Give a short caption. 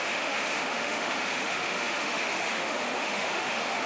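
Steady jet engine roar with a rushing hiss, even in level and unbroken throughout.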